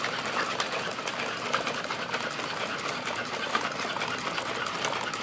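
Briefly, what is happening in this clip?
NAO humanoid robot walking: its joint servo motors whirring with a dense run of small ticks and clatter from its moving limbs and feet.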